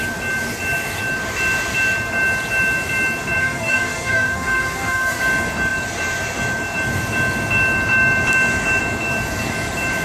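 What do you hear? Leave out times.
Railroad grade-crossing warning bell ringing continuously, a steady high chime, over the low rumble of a train approaching in the distance.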